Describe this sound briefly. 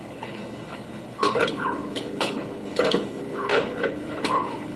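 Stepper motors humming as a robot arm swings a coffee filter basket over and back.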